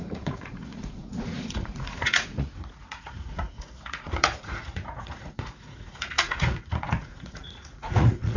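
Hands kneading clear slime mixed with pumpkin seeds in a plastic bowl: irregular squishing with knocks against the bowl, a few louder squelches about every two seconds.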